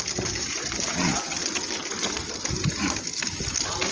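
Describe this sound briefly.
Stroller wheels and flip-flop footsteps on asphalt: a steady hiss with many irregular small clicks.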